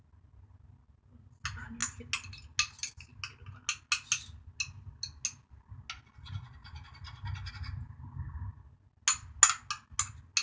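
A utensil scraping and tapping against a small ceramic bowl as thick black sesame cream is scraped out into a pan: a quick run of sharp clicks, a softer scrape in the middle, then more loud clicks near the end.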